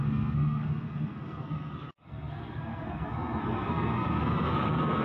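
Road traffic: engines of passing vehicles fading, a brief dropout about two seconds in, then a heavy box truck driving past close by, its engine and tyre noise swelling and easing.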